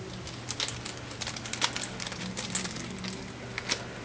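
Irregular small plastic clicks and rattles of tube-linked ink-system cartridges being pulled apart in gloved hands.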